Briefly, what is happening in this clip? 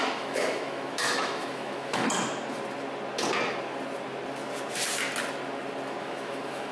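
Irregular clicks, knocks and scrapes of a flathead screwdriver prying at a hood gas strut's end fittings and retaining clip, with the strut clacking against its mount as it is worked loose.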